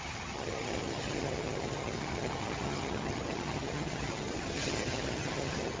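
Sea surf washing in against shore rocks: a steady rushing of waves, with some low wind rumble on the microphone.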